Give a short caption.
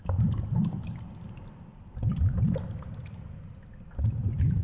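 Underwater water noise on a camera housing hung on a fishing line.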